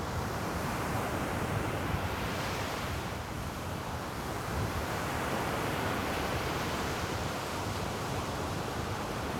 Sasino, at the beach - wind surge
high waves blasting on the shore, pleasant wind gusts accompanying